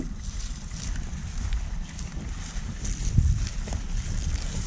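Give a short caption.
Campfire of lighter-fluid-soaked split logs and dry grass catching and burning.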